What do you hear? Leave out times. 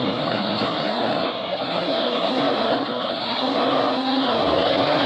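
Jeep Cherokee XJ engine revving hard under load in four-low as the Jeep climbs backwards up concrete steps.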